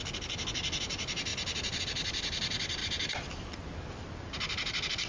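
Sandpaper or a sanding stick rubbed quickly back and forth over a small plastic model-kit part, in rapid even strokes. A single click comes partway through, then a shorter burst of sanding near the end.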